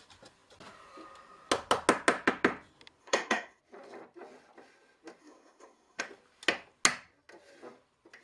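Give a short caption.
Hammer striking a hoop driver to drive a metal hoop down over the oak staves of a small barrel.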